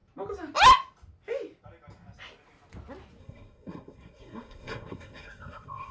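A small poodle barking. The loudest is one sharp bark rising in pitch about a second in, followed by shorter, quieter sounds.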